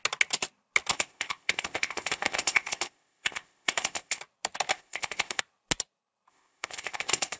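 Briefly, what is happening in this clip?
Typing on a computer keyboard: runs of rapid keystroke clicks broken by short pauses.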